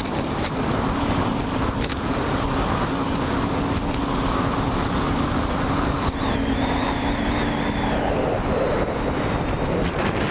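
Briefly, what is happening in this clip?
A quadcopter's electric motors and propellers hum steadily, heard through the onboard camera's microphone with heavy wind rush.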